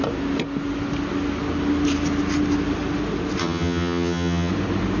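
Claas Jaguar 970 forage harvester chopping maize and blowing it into a trailer, with Case IH tractors running alongside: a steady, loud machinery drone with a constant hum. There is a short click about half a second in.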